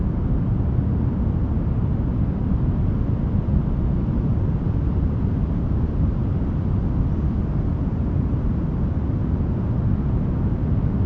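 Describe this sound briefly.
Steady low rumble of wind buffeting the microphone, mixed with the wash of ocean surf on a beach.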